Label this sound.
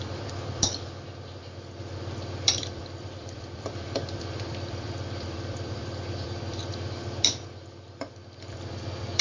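stirring bowl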